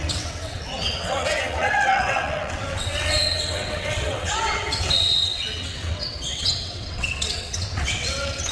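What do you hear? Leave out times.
Basketball being dribbled and bouncing on a hardwood gym floor, frequent short knocks, with players' voices calling out in the background and the echo of a large gymnasium.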